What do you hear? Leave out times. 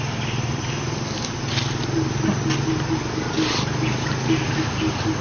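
Steady, high-pitched drone of insects such as crickets or cicadas, with a low hum underneath and a few faint clicks.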